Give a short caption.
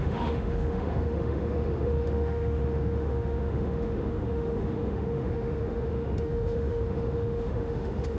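Airliner cabin in flight: the steady drone of engines and rushing air.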